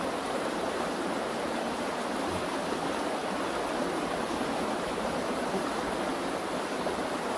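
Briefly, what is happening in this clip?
Mountain stream running: a steady, even rush of flowing water.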